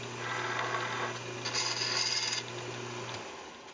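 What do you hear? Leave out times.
Wood lathe running with a turning tool cutting a spinning walnut candlestick blank to true it up.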